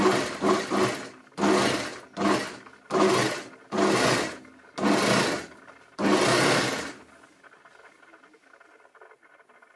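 Over-edge sewing machine (surjeteuse) stitching a seam in a sheepskin slipper, running in about seven short spurts with brief pauses between them and stopping about seven seconds in.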